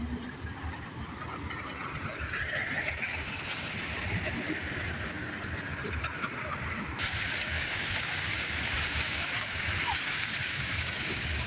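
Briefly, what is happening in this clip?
Hyundai HL665 wheel loader working gravel.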